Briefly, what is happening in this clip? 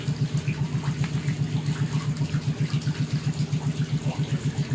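Washing-machine spin-dryer motor humming steadily with a fast, even pulsing throb, powered on its mains winding without a capacitor while its rotor stays stalled and not yet turning.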